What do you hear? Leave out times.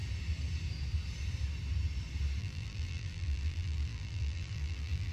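Steady rumble and hiss of a long train of Herzog ballast hopper cars rolling past on the tracks.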